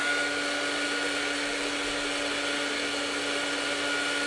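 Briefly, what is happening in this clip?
Handheld craft heat tool running steadily, its fan motor humming with a high whine over the rush of hot air, used to dry freshly wetted paper flowers.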